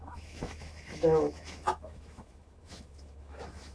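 Rustling of a nonwoven agrofibre (spunbond) row cover as it is handled, spread and straightened over a garden bed, with a few soft clicks.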